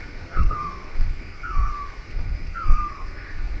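Narrow-gauge train running slowly, with low knocks and rumble. Over it a high squealing note falls in pitch and repeats very evenly, about once a second.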